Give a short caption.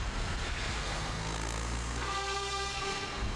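Steady rumble of a moving vehicle.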